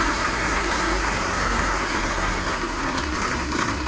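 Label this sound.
marine diesel engine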